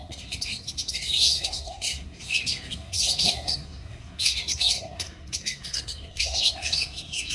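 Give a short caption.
A colony of lovebirds chirping and chattering: many shrill, rapid calls overlapping in bursts, louder at times.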